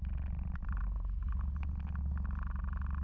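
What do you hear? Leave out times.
Wind buffeting the camera microphone on an open boat.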